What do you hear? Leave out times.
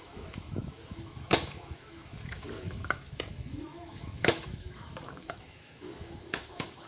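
A plastic Coca-Cola bottle being flipped and landing on concrete.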